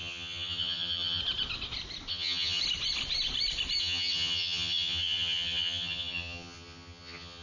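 A bird singing one long, rapid series of repeated chirping notes that grows louder about two seconds in and fades out near the end.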